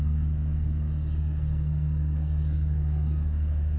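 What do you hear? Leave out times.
Street ambience.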